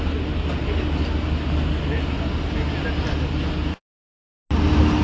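Steady low engine hum with faint voices in the background; the sound drops out completely for under a second about three and a half seconds in, then the same hum resumes.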